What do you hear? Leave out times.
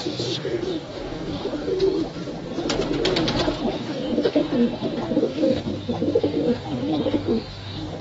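Pakistani highflyer (bankay) pigeons cooing softly in a low, continuous murmur. The cooing is busiest in the first part and thins out later, broken by a few sharp clicks or knocks.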